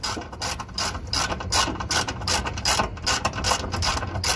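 Ratchet socket wrench clicking steadily, about four clicks a second, as a fastener is run in or out by hand.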